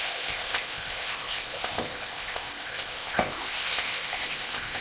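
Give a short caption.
Breaded chicken drumsticks deep-frying in hot ghee in a wok: a steady sizzle.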